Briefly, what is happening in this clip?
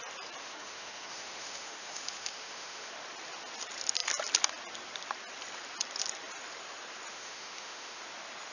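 Shallow river water running over stones: a steady rush.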